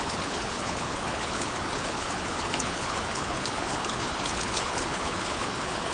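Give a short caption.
Steady rain, an even hiss with many small, sharp drop ticks.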